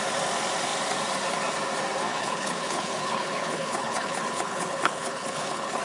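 Steady hum of an idling engine over street noise, with a sharp click about five seconds in.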